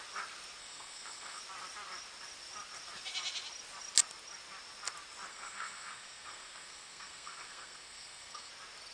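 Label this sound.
duck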